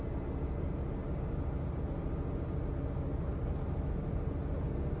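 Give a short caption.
Scania N230UD double-decker bus running, heard from inside the upper deck: a steady low diesel drone from its five-cylinder engine, with road and body rumble.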